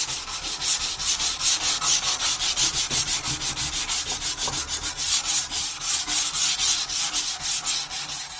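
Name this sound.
hand sanding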